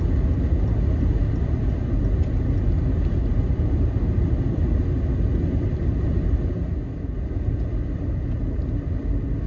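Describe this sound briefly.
Vehicle driving on a snow-covered road.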